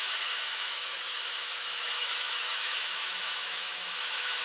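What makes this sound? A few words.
angle grinder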